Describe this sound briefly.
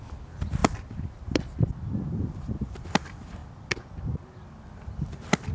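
Softball pitching.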